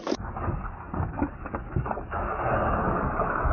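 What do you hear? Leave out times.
Water splashing beside a small jon boat as a bass is netted, with scattered knocks of the net handle and gear against the hull.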